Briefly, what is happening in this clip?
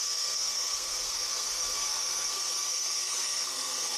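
Bandsaw running and ripping a red oak board lengthwise along the fence, a steady cutting noise.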